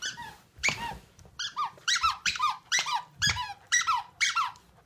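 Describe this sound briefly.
Squeaker in a plush squirrel toy squeaking over and over in quick runs as a black Labrador puppy chews it, with a few short pauses and the odd thud.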